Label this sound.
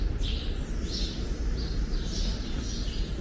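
footsteps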